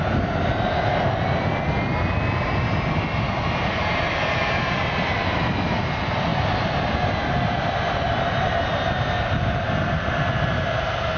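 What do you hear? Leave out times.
Boeing C-17A Globemaster III's four Pratt & Whitney F117 turbofans running at taxi power.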